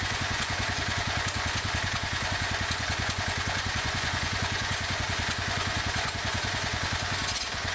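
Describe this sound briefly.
Small portable generator's single-cylinder engine running steadily on HHO (electrolyzer hydrogen-oxygen gas) with the choke wide open.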